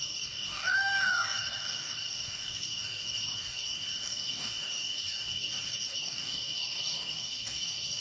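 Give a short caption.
Insects droning steadily in the background.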